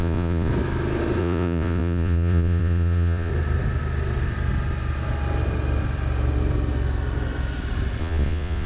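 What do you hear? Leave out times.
Motorcycle engine running on the road, with wind noise on the microphone.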